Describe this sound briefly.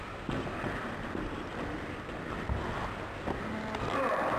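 Indistinct voices with a few thuds of bodies and feet on gym mats during an amateur wrestling bout.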